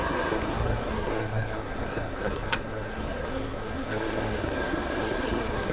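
An engine running steadily at idle, a constant mechanical hum with one brief click about three seconds in.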